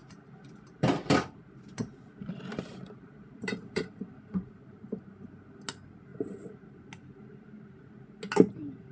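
A spatula scraping and knocking against stainless steel mixing bowls as batter is scraped from one bowl into another, with scattered clinks and a few sharper knocks, the loudest about half a second in and again later on.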